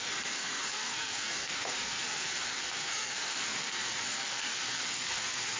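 Onion, mushrooms and torn kale sizzling as they fry in a pan: a steady, even hiss, with one faint click about two seconds in.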